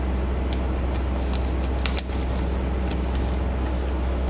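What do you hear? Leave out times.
A steady low hum runs throughout, with soft, scattered rustles and creases of a sheet of paper being folded by hand into an origami crane.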